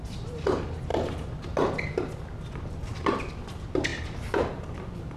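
Tennis ball being struck by rackets and bouncing on a hard court during a doubles rally: a run of about eight sharp pops, unevenly spaced, roughly half a second to a second apart.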